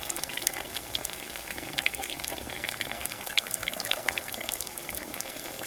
A small stream in the woods of Finland. Soft and gentle.